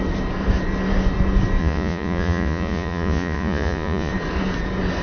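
Electric mountain bike's motor whining steadily under load on a steep climb, with wind rumble on the camera microphone.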